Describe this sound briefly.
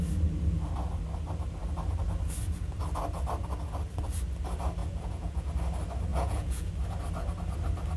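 BIC fountain pen's medium nib writing in cursive on paper, short stroke sounds coming and going, over a steady low hum.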